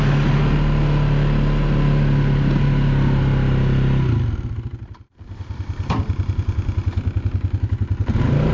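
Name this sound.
ATV engine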